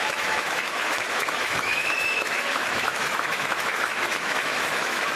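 Audience applauding steadily at the end of a band's performance.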